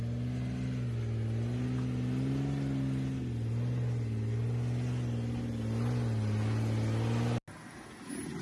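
Modified Jeep's engine working hard under load as it climbs a steep rock slope, its pitch rising and falling a little with the throttle. It cuts off suddenly near the end, giving way to a quieter engine sound from a rock-crawler buggy.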